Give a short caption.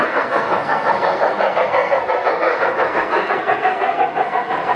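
Garden-scale model steam locomotive and freight cars running past on brass track, with a steady rhythmic clatter.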